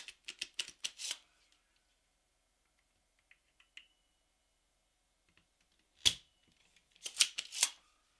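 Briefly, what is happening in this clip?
Spring-loaded desoldering pump (solder sucker) pulling solder out of a circuit board encoder's pins. A quick run of clicks and taps from handling the tools.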